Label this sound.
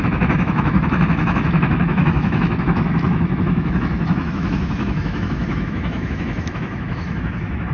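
steam train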